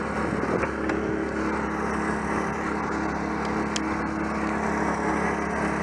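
Small boat's outboard motor idling steadily, with a few faint ticks.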